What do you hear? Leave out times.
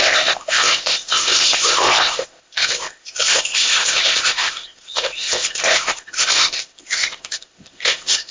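Paper crinkling and rustling as hands fold and pinch a thick, many-layered origami model, in irregular bursts with short silent gaps.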